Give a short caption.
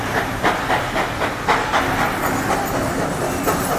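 NSWGR C38 class steam locomotive 3801 pulling away with its train.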